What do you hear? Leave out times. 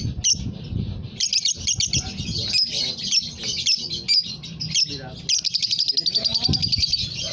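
Caged Fischer's lovebird chattering.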